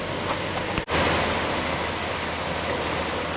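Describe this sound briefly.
Steady rush of wind and water noise from a boat under way, heard at the bow.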